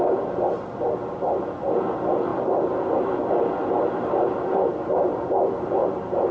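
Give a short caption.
Fetal heartbeat of a 16-week pregnancy picked up by a handheld Doppler probe on the belly.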